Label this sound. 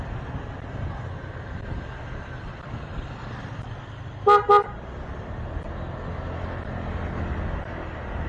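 motorcycle horn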